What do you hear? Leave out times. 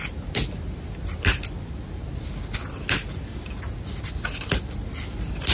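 Small, very sharp scissors snipping through the yarn loops of a pompom wound on a fork: about five crisp snips at uneven intervals, with a few fainter ones between.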